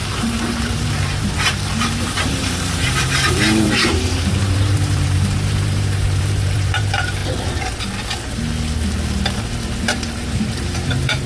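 Food sizzling on a Blackstone flat-top griddle, with a metal spatula scraping and clicking against the steel cooktop several times as the smothered bratwurst is scooped up.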